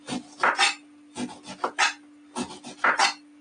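Kitchen knife cutting the peel off a lemon on a wooden chopping board: a run of short, sharp cutting strokes in uneven groups, about a dozen in four seconds.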